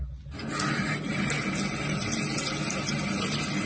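Bathroom tap running into the sink: a short bump at the start, then the water comes on about half a second in and keeps up a steady, even flow.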